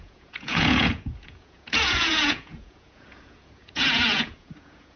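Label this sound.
cordless driver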